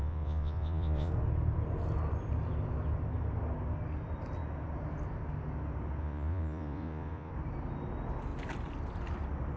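Steady low outdoor rumble, with small sharp clicks in the first second or so as the hooks of a small plastic topwater lure are worked out of a sunfish's mouth, and a brief splash about a second before the end as the released sunfish drops back into the creek.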